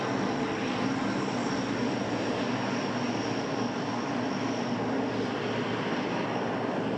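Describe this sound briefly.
NASA Super Guppy cargo plane's turboprop engines running as it taxis: a steady propeller drone with a high, even engine whine.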